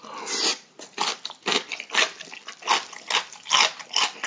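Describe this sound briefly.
Close-miked eating sounds of a person eating thick-sauced instant ramen noodles: steady wet chewing and crunching, broken by a few loud noodle slurps.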